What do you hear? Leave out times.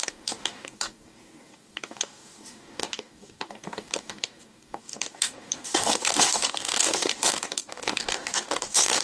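Plastic gummy-candy bag crinkling as it is handled and pulled open.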